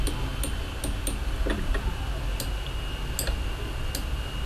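Computer mouse clicking and its scroll wheel ticking: about eight sharp, irregularly spaced clicks over a faint low hum.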